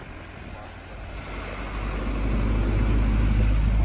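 Engine and road noise of a vehicle being driven: a low rumble that builds from about a third of the way in and drops off abruptly just before the end.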